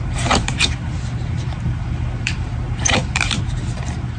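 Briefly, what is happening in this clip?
Glossy photocards being slid off a stack and laid on a pile: a scatter of light clicks and taps.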